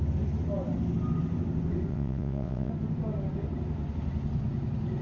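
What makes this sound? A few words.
vehicle engine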